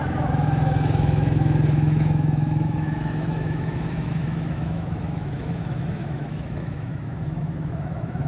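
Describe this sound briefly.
Busy market-street traffic: motorcycle rickshaw and motorbike engines running steadily, with occasional horn toots.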